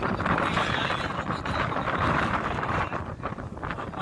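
Wind buffeting the microphone: a loud, rough rush of noise with no clear tones.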